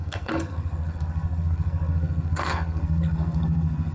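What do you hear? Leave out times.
A few sharp clicks and knocks as a circuit board is turned over and tweezers are picked up on a wooden workbench, over a steady low hum.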